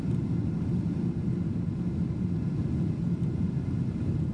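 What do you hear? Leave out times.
Cabin noise of a Boeing 777-200 on its takeoff run, heard from inside the cabin: a steady, loud low rumble of the twin jet engines at takeoff power, with faint whining tones above it.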